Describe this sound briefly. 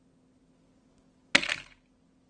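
Small clicks as a memory-foam ear tip is pressed onto an AirPods Pro earbud.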